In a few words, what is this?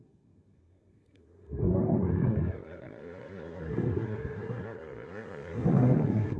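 finger rubbing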